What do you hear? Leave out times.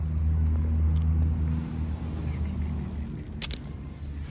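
A car engine running.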